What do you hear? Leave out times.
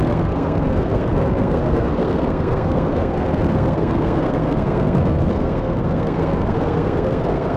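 Loud, steady wind noise rushing over the microphone of a Yamaha Aerox scooter rider at speed, with the scooter's engine droning steadily underneath.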